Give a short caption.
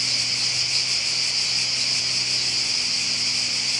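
A chorus of cicadas gives a continuous high-pitched, rapidly pulsing buzz.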